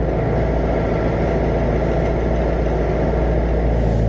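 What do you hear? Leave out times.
Zetor 10145 tractor's diesel engine running steadily under load while towing an 8 m³ slurry tanker.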